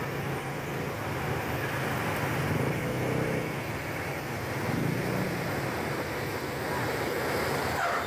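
Engines of a slow-crawling traffic jam of cars, motorcycles and a coach bus running steadily under a low hum, with two short louder sounds, one right at the start and one near the end.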